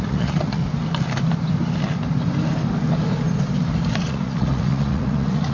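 A steady low machine hum runs throughout, with a few faint crunching clicks from a bull chewing chopped stalks at a feed trough.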